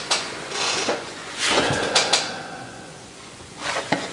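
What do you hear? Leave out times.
Plastic resin containers being handled on a workbench.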